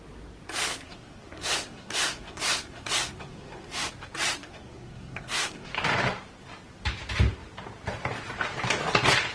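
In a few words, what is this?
plastic bag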